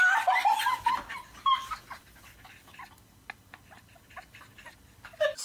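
A young woman's high-pitched excited squeal that slides down in pitch and trails off over about two seconds, followed by a few faint light taps, with more squealing starting near the end.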